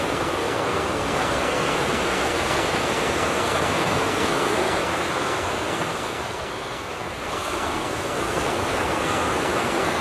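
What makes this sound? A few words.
surf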